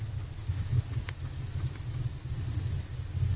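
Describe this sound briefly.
Steady low hum.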